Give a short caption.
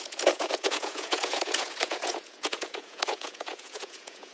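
Footsteps crunching in snow while a cut log is dragged by hand through snow and brush, with dry twigs crackling and snapping in irregular bursts and a couple of quieter pauses.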